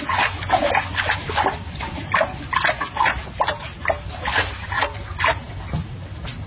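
Young raccoons squeaking and chittering, many short high calls in quick irregular succession.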